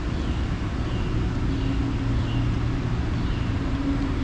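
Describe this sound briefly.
Outdoor ambience.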